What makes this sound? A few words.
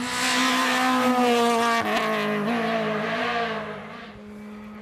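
rally car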